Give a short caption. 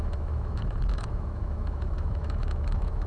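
A car driving on city streets, heard from inside the cabin through a dashcam's built-in microphone: a steady low engine and road rumble, with scattered small clicks and rattles.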